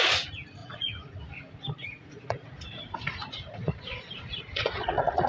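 Chickens, a rooster and a hen, as he chases and mounts her. A short, loud, harsh burst comes about a third of half a second in. Faint chirps and scattered small ticks follow, then a fast pulsing sound near the end.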